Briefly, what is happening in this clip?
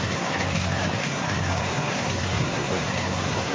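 Kubota DC70 rice combine harvester running under load while cutting rice: a steady low diesel drone with a slight throb, under a constant mechanical rush from the cutting and threshing machinery.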